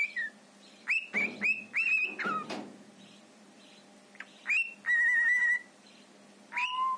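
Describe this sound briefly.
Lutino cockatiel whistling: short, sharp, falling chirps in clusters of two to four, repeated.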